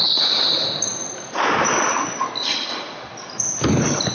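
Badminton doubles rally on a wooden court: shoe soles squeaking sharply as players lunge and turn, and racket strikes on the shuttlecock, three of them loud, about a second and a half to two seconds apart.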